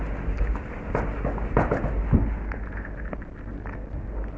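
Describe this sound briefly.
Children chewing and crunching Oreo cookies: faint, scattered small crunches and clicks.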